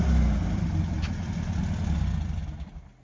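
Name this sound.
car engine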